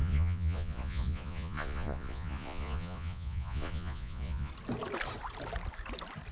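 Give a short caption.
Wind buffeting the microphone over water lapping and trickling around a paddled canoe.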